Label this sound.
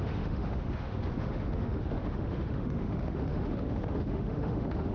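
wind noise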